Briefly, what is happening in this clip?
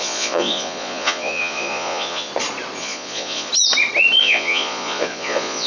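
Several birds chirping and calling in short curved whistled notes.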